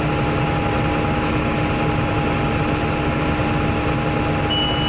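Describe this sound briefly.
John Deere 8100 tractor's six-cylinder diesel running steadily under load, heard from inside the cab, as it pulls a John Deere 466 round baler along a windrow.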